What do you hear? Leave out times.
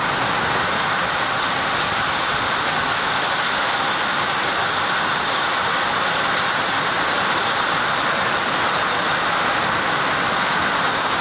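Heavy thunderstorm downpour pouring onto a swimming pond and garden: a loud, steady hiss of rain.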